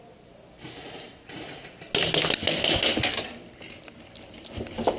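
A burst of airsoft fire at close range: a rapid string of sharp clacking cracks, about seven a second, starting about two seconds in and lasting just over a second.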